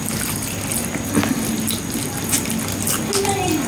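Eating by hand: wet chewing and lip smacks with fingers mixing rice and curry on steel plates, heard as many short, sharp clicks and smacks.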